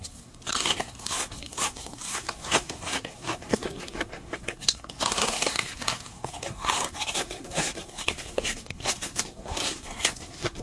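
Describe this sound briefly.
Close-miked crunching and chewing of crisp fried food coated in red crumbs.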